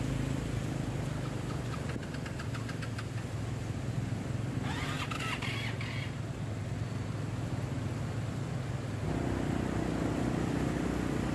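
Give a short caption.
Motorcycle and car engines running in slow, jammed traffic on a flooded city road.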